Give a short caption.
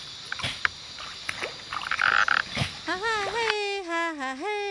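Rainforest ambience: a steady high insect drone, frog calls and scattered sharp snaps and clicks.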